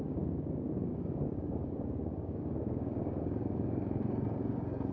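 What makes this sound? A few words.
motorcycle engine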